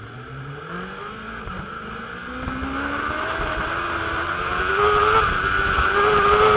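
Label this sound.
motorcycle engine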